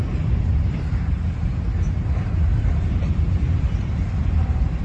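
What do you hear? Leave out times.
Covered hopper cars of a CSX grain train rolling past, a steady low rumble of steel wheels on rail.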